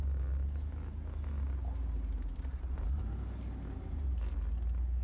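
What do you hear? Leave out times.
1991 Chevrolet Camaro Z28's V8 engine running at low revs as the car is manoeuvred in reverse, a steady deep rumble heard from inside the cabin.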